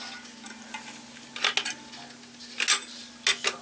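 Hand caulk gun squeezed to lay caulk on the back of a plaster rock casting, its trigger and plunger rod giving a few short, sharp clicks in the second half, over a steady low hum.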